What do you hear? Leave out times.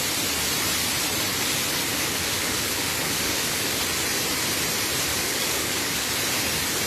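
Muddy flash-flood torrent rushing down a steep hillside channel: a loud, steady roar of water.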